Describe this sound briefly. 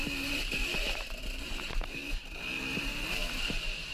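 KTM EXC 300 two-stroke enduro engine revving hard, its pitch rising and falling constantly with the throttle as the bike is ridden over a dirt course.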